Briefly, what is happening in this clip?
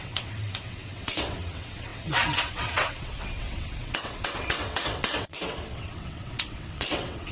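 Sharp metallic clicks and clinks of a socket wrench being worked on the clutch centre nut of a Bajaj CT100 motorcycle, coming irregularly, a few at a time, over a low steady hum.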